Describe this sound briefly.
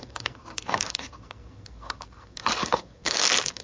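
Small cardboard toy-car box being torn open by hand. Scattered taps and scrapes of handling come first.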